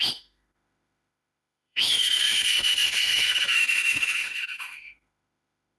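A short high click just after the start, then, about one and a half seconds in, a hissing high whistle-like tone lasting about three seconds, sinking slightly in pitch and fading out. The sound is cut off into dead silence on either side.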